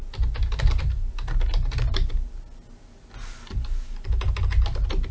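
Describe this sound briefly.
Typing on a computer keyboard: quick runs of key clicks, each with a dull thud, in three spells with short pauses between.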